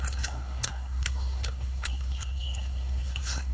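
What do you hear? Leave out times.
Domestic chickens calling.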